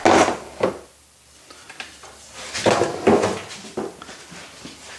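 Someone rummaging through a drawer of tools: loud clattering knocks at the start, a pause, then a shorter stretch of rattling and a few single clicks.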